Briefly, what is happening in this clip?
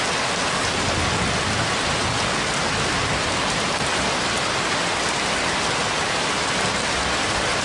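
Steady, even rain.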